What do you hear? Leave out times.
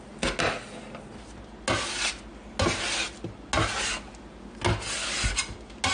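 A bench scraper tapping down onto a countertop and scraping across it as rounds of wet bread dough are shaped.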